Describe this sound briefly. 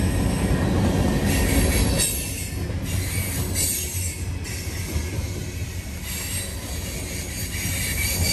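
Norfolk Southern freight train cars rolling past with a steady rumble of wheels on rail, broken several times by high-pitched wheel squeal.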